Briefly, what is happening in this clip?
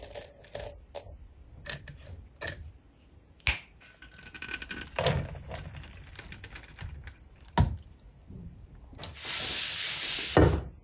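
Dry elbow macaroni rattling and clinking as it is handled in a glass jar and poured into a pan.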